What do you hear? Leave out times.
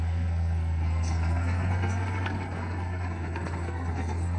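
Heavy diesel earthmoving machinery running.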